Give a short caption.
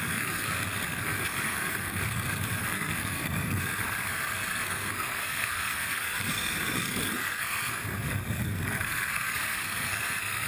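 Skydiving freefall: loud wind rushing over a body-mounted camera's microphone, rising and falling unevenly in strength.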